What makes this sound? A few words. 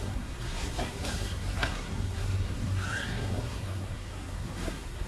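RC car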